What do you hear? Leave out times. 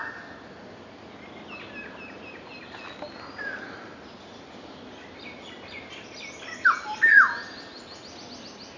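Black-hooded oriole calling.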